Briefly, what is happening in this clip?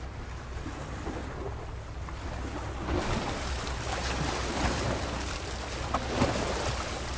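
Ocean surf: waves breaking and washing up a beach, a continuous rushing noise that swells and ebbs.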